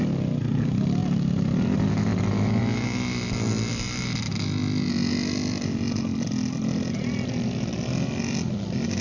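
Dirt bike engines running and revving as bikes struggle through deep mud on a motocross track.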